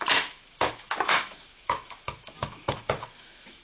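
Clear acrylic stamp block being set down, pressed and lifted on cardstock over a grid mat: a run of irregular light taps and knocks, about a dozen in four seconds.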